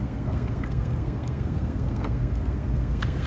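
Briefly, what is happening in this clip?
Steady wind noise on the microphone, with water lapping and light splashing along the shoreline as scattered small ticks.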